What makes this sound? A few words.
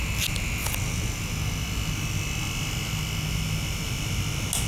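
rotary switch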